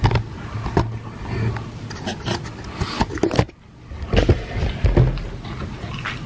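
Camera handling noise as the camera is set back on its broken stand: irregular sharp clicks, knocks and scraping over a low rumble, with a few low thumps about four and a half seconds in.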